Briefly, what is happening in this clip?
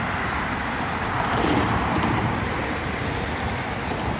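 Road traffic on a city street.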